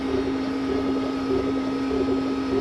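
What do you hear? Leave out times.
Glowforge Basic laser engraver running a job: the laser arm moving back and forth with a soft whir that comes and goes, over a steady low hum from an inline exhaust fan at half speed. The fan is quiet enough that the arm's movement is most of what is heard.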